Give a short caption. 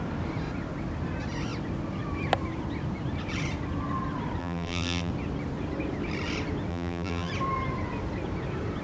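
Great crested grebe chicks piping.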